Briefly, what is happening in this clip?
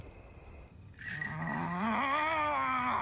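A shaman's long wordless vocal cry in a ritual chant.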